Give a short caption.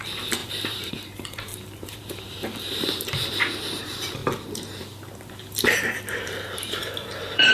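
A person chewing and biting into barbecued pork ribs, with soft, scattered mouth clicks and smacks and a few louder bites.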